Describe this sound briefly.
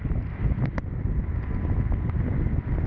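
Steady wind rumble on an action camera's microphone while riding through heavy rain, with a few sharp ticks scattered through it.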